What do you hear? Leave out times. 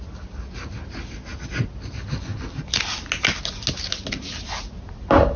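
Card stock and patterned paper being handled.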